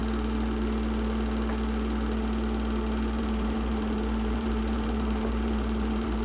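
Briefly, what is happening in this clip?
Film projector running: its motor and fan make a steady, unchanging hum with a constant low drone.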